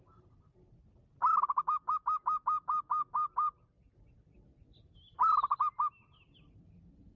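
A dove calling: a rapid run of about a dozen loud, evenly spaced notes, roughly five a second, then a shorter run of about five notes some two seconds later. A few faint higher chirps from another bird come alongside the second run.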